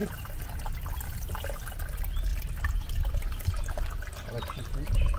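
Iron-rich mineral spring water trickling from a trough into a stone basin, with small drips, over a low rumble.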